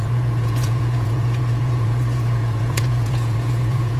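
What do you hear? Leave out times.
A kitchen appliance motor hums steadily and low, with a fainter higher tone over it and a few light clicks.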